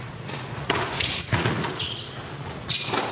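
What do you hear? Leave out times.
A squash rally.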